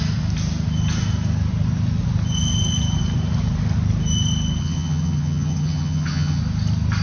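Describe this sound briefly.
A steady low motor hum.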